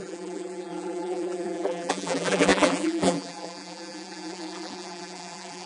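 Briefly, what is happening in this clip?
Radio-controlled rock crawler's electric motors and gears whining as it crawls over rock. The tyres scrabble and grind on the stone.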